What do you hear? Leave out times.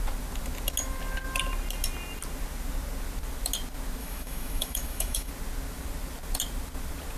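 Computer mouse clicking: about a dozen separate sharp clicks, several in quick pairs, over a low steady hum.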